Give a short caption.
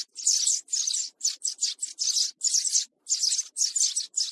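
House sparrow chirping.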